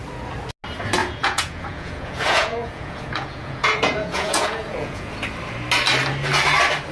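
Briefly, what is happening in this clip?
Metal serving spoon scraping and clanking against a large metal cooking pan and a china plate as rice is dished out.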